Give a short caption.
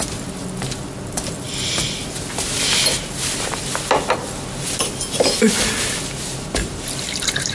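Wine poured from a metal ewer into a cup.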